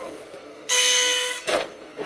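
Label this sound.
dot matrix printer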